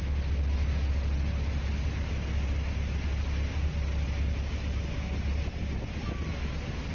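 Steady low rumble of a ferry under way at speed, engine and rushing wake mixed with wind buffeting the microphone on the open deck.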